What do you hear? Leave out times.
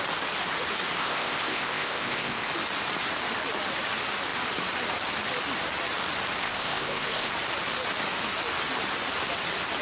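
Steady rain falling on a surface: an even hiss with a few faint scattered drop ticks.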